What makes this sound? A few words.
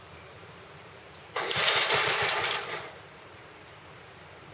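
tractor engine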